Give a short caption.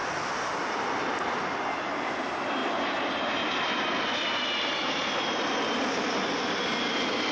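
Jet airliner engines on landing approach.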